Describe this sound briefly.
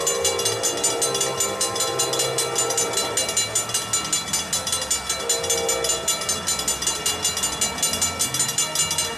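Grade-crossing warning bells ringing steadily and rapidly while an approaching train sounds its horn.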